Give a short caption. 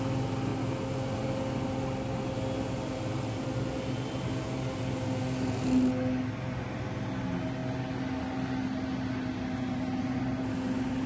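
Small petrol engines of leaf-clearing equipment, a ride-on mower with a grass-catcher and leaf blowers, running at working speed.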